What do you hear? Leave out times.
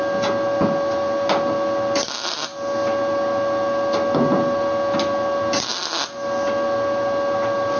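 An ARCCAPTAIN MIG 200 MIG welder laying short tack welds on a thin sheet-metal patch panel.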